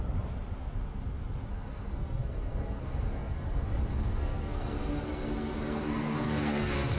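A motor vehicle approaching with its engine note and tyre noise building up over a steady low rumble, loudest near the end. The rumble is wind on the microphone from riding.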